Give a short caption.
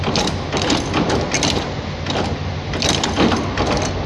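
Tea bag packing machine running, its cams and levers clattering with sharp irregular clicks over a steady motor hum.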